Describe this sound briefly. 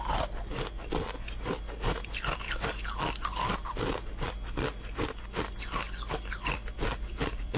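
Hard ice sticks dusted with matcha powder being bitten and chewed up close: a dense, continuous run of sharp cracks and crunches.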